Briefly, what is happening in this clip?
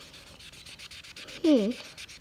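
Felt-tip marker scribbling on the paper of an Imagine Ink colouring book: quick back-and-forth strokes, scratchy and rhythmic.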